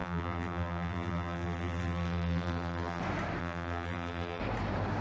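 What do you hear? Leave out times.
City street traffic with trams running: a steady low hum of vehicles with faint higher tones now and then.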